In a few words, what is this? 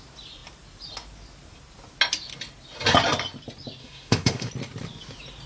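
bottle jack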